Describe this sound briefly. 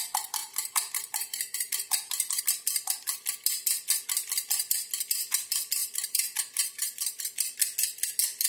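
Wire whisk beating eggs and cream in a stainless steel pot.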